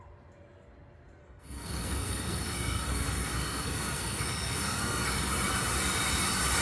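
Providence and Worcester diesel freight train approaching, a deep engine rumble under a wash of rail and wheel noise with a high wheel squeal, growing steadily louder. The sound cuts in suddenly under one and a half seconds in, after a quieter stretch.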